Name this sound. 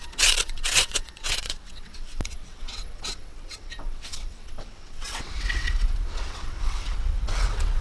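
knife scraping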